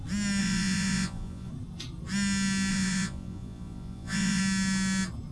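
Mobile phone vibrating with an incoming call: three faint buzzes, each about a second long and a second apart.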